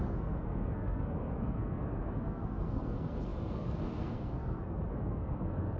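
Steady noise of a rainstorm, with wind rumbling on the microphone and a hiss of rain that swells briefly about halfway through.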